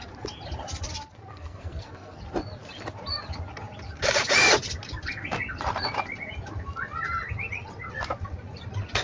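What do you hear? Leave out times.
Small birds chirping in short, repeated calls.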